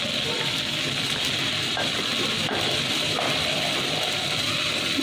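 Chopped onions, curry leaves and green chilli sizzling as they fry in milk cream (malai) in a clay pot: a steady crackling hiss, with a few light clicks about two, three and five seconds in.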